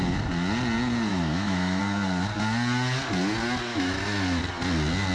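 Dirt bike engine revving up and down, rising and falling about once a second, as the rider works the throttle under load up a steep, slick dirt climb.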